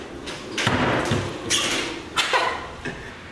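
Claw machine prize-chute flap being knocked and swung as a plush prize is pulled out: a handful of sharp thuds and knocks, then quieter.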